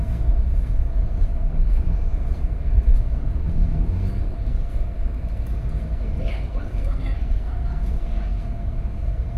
Yongguang Rd., Su'ao Township - In the small park
In the small park, Traffic Sound, Hot weather